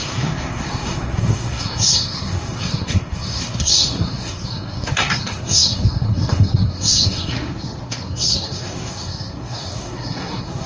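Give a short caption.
Broom sweeping fine storm sand across a tiled floor.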